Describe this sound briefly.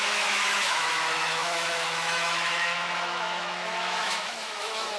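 Rally car engines revving hard at full throttle.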